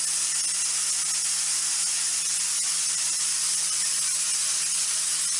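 Angle grinder running at high speed with fishing line tied to its disc, the line whipping through the air as a steady loud hiss over the motor's low hum.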